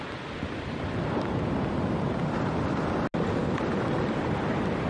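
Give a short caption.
Ocean surf breaking and washing, with wind buffeting the microphone.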